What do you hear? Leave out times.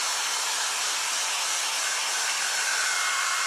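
Handheld electric hair dryer blowing steadily: a constant hiss of air with a faint high motor whine, its tone shifting slightly now and then as the air stream is worked into the damp fur of a squirrel mount to dry it.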